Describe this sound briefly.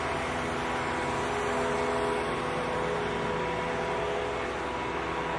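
Steady mechanical hum of an idling engine, holding several even tones.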